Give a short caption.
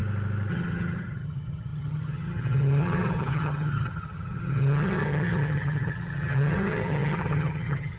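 Koenigsegg Agera RS's twin-turbo V8 starting.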